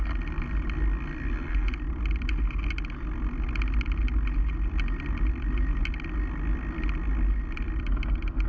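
Mountain bike riding fast downhill: wind buffeting the microphone and tyres rolling over paving make a steady low rumble. Frequent short rattling clicks come from the bike's chain and parts as it runs over bumps.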